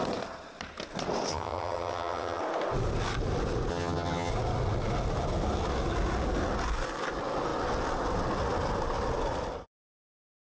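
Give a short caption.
Skateboard wheels rolling and carving around a concrete bowl, the rolling pitch sweeping up and down as the skater pumps the transitions, with sharp clacks of the board and trucks on the concrete.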